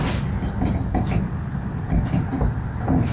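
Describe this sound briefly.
Light knocks and small metallic clinks of Murray transaxle parts being handled as a washer is fitted onto the shifter shaft.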